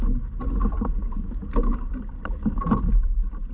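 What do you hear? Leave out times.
Small boat on the water: irregular knocks and splashes against the hull over a steady low rumble.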